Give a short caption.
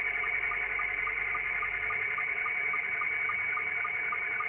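Slow-scan television (SSTV) picture signal on the 20-metre amateur band, received in Scottie 2 mode and played through an HF transceiver's speaker. It is a steady, warbling screech of shifting tones with a fast, regular ticking of line-sync pulses as each line of the image is sent.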